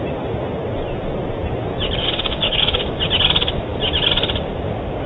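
A bird calling: four short, high, trilled notes in quick succession, over a steady background hiss.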